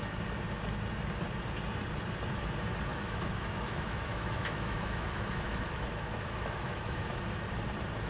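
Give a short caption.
Tractor engine running steadily while working a muck spreader, with a constant low hum.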